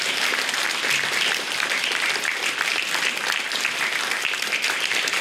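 Audience applauding: many hands clapping in a steady, even patter.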